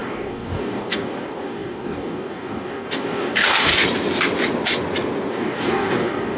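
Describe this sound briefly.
Paper rustling as book pages are handled and turned.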